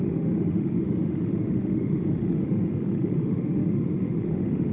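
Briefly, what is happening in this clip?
Steady low rumble of an airliner cabin, jet engines and airflow, heard from a window seat during final approach and landing; the level stays even throughout.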